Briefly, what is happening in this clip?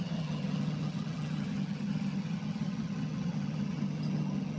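A 2015 BMW S1000RR's 1000cc inline-four engine idling steadily through an aftermarket Werkes USA slip-on exhaust.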